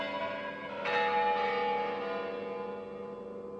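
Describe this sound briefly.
Church bells tolling.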